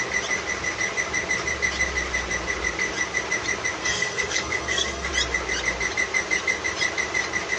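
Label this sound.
baby bird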